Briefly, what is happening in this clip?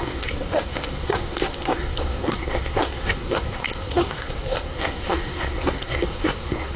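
Wet, sticky clicks and crackles of a live octopus handled on a paper sheet.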